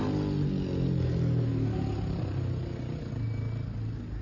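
A motor vehicle's engine running close by, a low hum that wavers slightly in pitch and fades after about three seconds.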